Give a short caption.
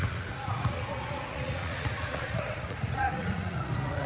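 Basketball bouncing on a hardwood gym floor during a game, mixed with the voices of players and onlookers in a large gym.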